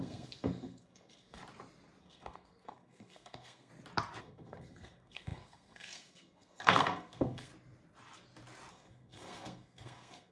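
Babies eating at their high-chair trays: scattered small knocks and taps of hands and food on the trays, with one louder burst about six and a half seconds in.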